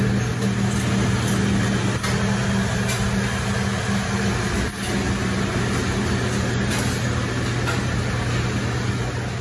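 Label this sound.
hum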